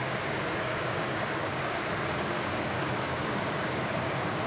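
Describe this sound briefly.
Kadıoğlu walnut huller running: a steady rushing noise from its spinning brush-lined drum and water sprays as walnuts tumble inside.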